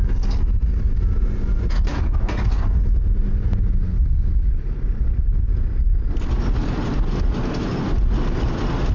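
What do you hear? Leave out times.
John Deere tractor pulling a John Deere 535 round baler through hay, engine and baler running as the rig moves away.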